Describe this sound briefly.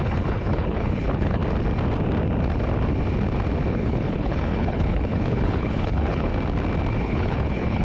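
Wind buffeting the microphone over a motorcycle engine running at steady cruising speed, a continuous rushing noise with no change in pace.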